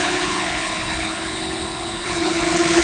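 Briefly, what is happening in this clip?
DJI Mini 2 SE quadcopter hovering close by, its propellers giving a steady buzzing whine.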